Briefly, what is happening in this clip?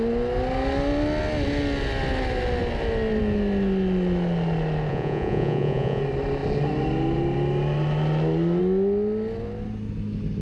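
Motorcycle engine under hard riding.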